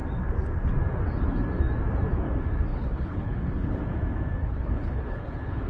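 Jet airliner's engines: a deep, steady rumble that slowly fades.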